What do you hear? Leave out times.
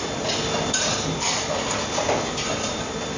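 Hand dishwashing in a stainless steel sink: dishes and utensils clattering and knocking again and again, over a steady machine hum.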